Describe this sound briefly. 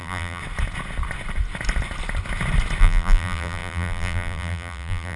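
Mountain bike ridden over a bumpy dirt singletrack, heard through an on-board action camera: a constant rumble of tyres on dirt with frequent rattling jolts of the bike, and wind on the microphone.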